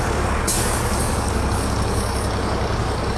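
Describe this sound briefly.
A diesel city bus running as it pulls away, with a steady low engine rumble.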